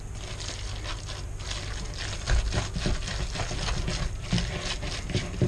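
Hands squeezing and kneading a wet cutlet mixture of grated potato, egg, ham and breadcrumbs in a bowl: irregular soft squelches and clicks over a low steady hum.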